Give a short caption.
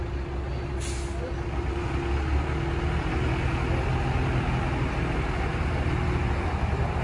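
Diesel midibus pulling away and driving past close by.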